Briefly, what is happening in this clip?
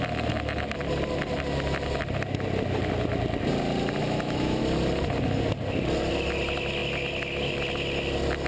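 Go-kart engine heard from on board, running hard around a track, its pitch rising on the straights and falling away several times as the driver lifts for corners.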